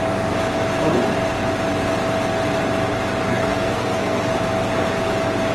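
Commercial reach-in refrigerator's compressor and condenser fan running, a steady hum with a constant whine, the sign that the fridge is working again after its repair.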